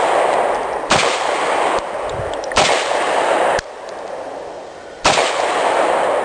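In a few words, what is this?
pistol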